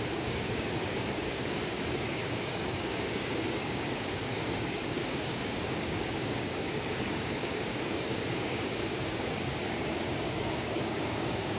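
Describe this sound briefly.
Steady rush of a rocky mountain stream tumbling over small rapids and a low weir, an even noise with no breaks.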